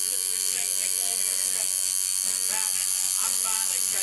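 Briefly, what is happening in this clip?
Electric tattoo machine buzzing steadily while tattooing skin on the head.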